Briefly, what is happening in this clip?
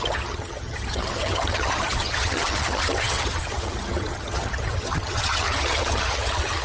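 Sea waves washing on the shore, with wind buffeting the microphone.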